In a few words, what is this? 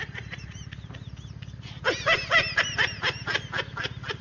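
gulping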